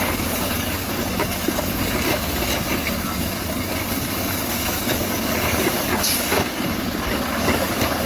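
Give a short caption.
Heavy diesel machinery running steadily: SHACMAN dump trucks and a wheel loader working, with a few short knocks and clatter over it.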